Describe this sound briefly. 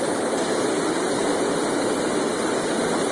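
River water pouring over a low dam spillway: a steady, loud rush of falling, churning water that does not change.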